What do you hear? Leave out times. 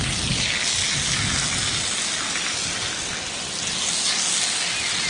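Outdoor ambience.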